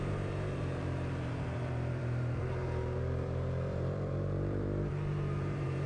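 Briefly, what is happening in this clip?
Suzuki SV650S V-twin engine heard on the move, revs climbing and falling back several times as it accelerates, changes gear and eases off for bends, with wind rush.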